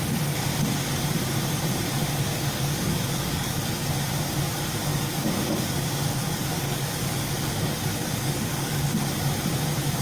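Hamburger patties frying in a pan, giving a steady sizzling hiss with a low hum underneath and a few faint clicks.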